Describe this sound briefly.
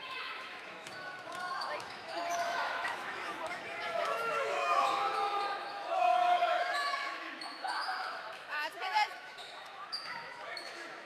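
Basketball game in a gym.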